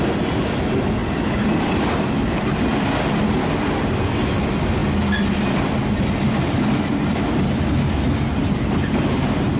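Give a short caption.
Loaded autorack freight cars rolling past at close range: a loud, steady rumble and clatter of steel wheels on rail, with brief high wheel squeals now and then.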